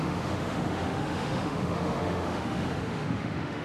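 Fishing boat's engine running steadily while trolling slowly, a constant low drone, with water washing along the hull and wind buffeting the microphone.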